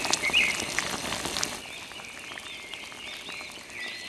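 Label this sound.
water splashing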